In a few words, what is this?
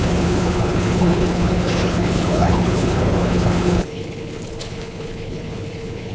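vehicle engine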